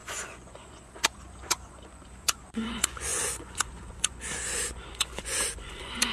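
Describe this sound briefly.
Close-up eating sounds: sharp crunching and snapping bites of green tamarind pods.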